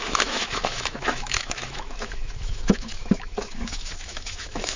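Irregular crinkling and rustling with scattered small clicks, and a couple of louder knocks about three seconds in: hands packing the biryani mixture into fresh bamboo tubes and sealing them.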